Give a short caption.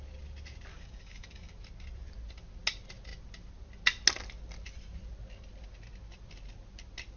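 A utility knife blade scraping and cutting into a bar of soap: irregular, crisp scratching strokes and small clicks as shavings come away.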